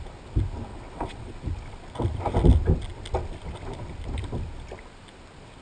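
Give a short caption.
Irregular splashing and knocks against a plastic kayak hull as a dog swimming alongside is grabbed at the side, in two busy spells with a quiet gap between.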